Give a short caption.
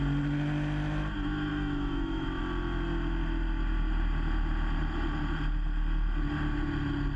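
Sport motorcycle engine heard onboard at speed on a race track.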